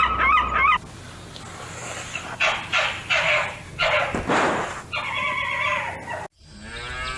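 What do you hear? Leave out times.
A run of animal calls.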